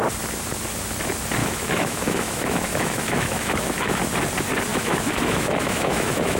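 Footsteps of several men marching and drilling on a dirt yard: irregular dull steps, a few a second, growing louder toward the end.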